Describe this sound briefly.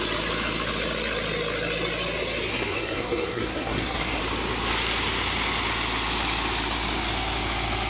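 Mahindra Arjun Novo 605 DI-MS tractor's four-cylinder diesel engine running steadily under load as it pulls a rotary implement through wet mud. The sound shifts abruptly a few times.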